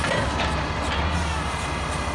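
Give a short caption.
Truck-mounted knuckle-boom log loader at work: its engine runs steadily with a steady hydraulic whine over it, while oak logs are handled with the grapple.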